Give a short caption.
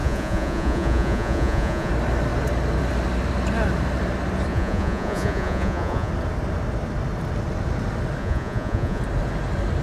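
Car engine running and road noise heard from inside the car's cabin while driving, a steady low drone.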